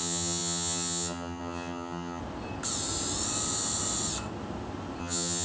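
High-speed otologic drill with a 0.8 mm diamond burr running with a steady high whine, grinding down the hydroxyapatite head of a titanium total ossicular prosthesis. The whine cuts out twice, for about a second each time, and spins back up.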